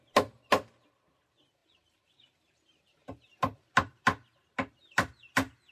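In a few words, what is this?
hammer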